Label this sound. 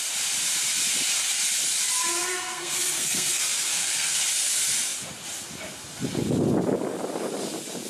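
steam locomotive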